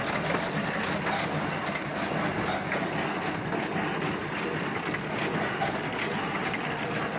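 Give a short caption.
Thread book-sewing machine running.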